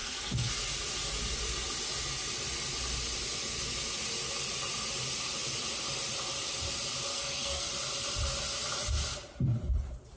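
Kitchen tap running steadily for about nine and a half seconds, switching on and off sharply, followed by a few light knocks near the end.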